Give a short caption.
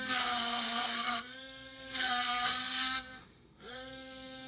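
Dremel tool with a diamond point engraving sterling silver: its small motor whines steadily in about five separate runs, starting and stopping between them. It grows louder and harsher in stretches as the point cuts into the metal.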